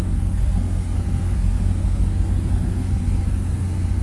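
Steady low hum and rumble, the constant background noise of the recording, with no other events.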